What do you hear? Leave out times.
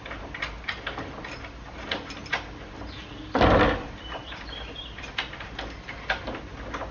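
Light metallic clicks and taps, scattered and irregular, from hand work with a small tool at a small hatch and its brass fitting.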